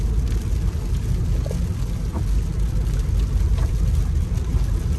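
Road noise inside a moving car on a wet road in the rain: a steady low rumble of tyres and engine with a hiss over it.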